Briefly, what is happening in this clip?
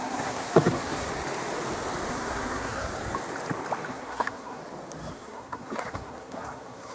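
Fast, choppy river water rushing and splashing around a kayak, with scattered sharp splashes and knocks.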